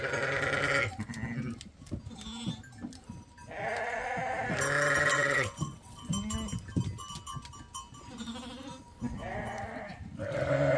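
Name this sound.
goat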